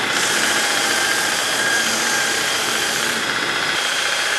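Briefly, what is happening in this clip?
Power grinders working steel: a steady, loud grinding hiss with a high motor whine.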